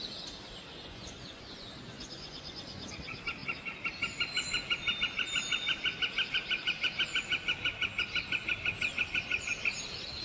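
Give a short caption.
Forest birds calling, with short high chirps repeating and brief whistled notes.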